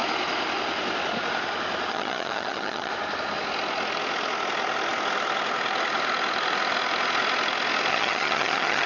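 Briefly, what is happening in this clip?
Turbocharged T-40 tractor's air-cooled diesel engine running steadily while it drives a rear-mounted rotary tiller through soil.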